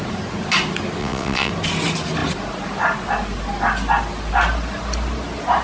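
A dog barking or yipping in short repeated calls, about two a second, starting about two and a half seconds in. A few sharp clicks of paper handling come before them.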